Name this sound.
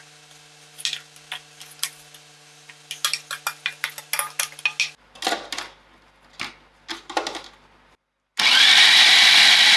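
food processor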